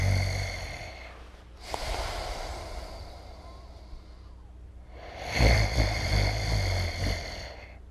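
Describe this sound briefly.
A man snoring in his sleep.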